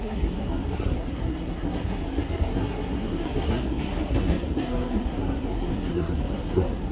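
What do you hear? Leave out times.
New York City subway car running along the track, heard from inside the car: a loud, steady rumble with scattered clicks of the wheels over the rails and a faint thin high tone.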